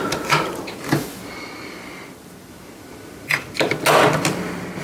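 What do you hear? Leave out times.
AA batteries being pressed into the plastic battery compartment of a Yamaha Disklavier remote control: a few light clicks and taps.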